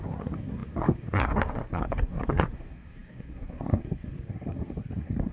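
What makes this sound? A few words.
wind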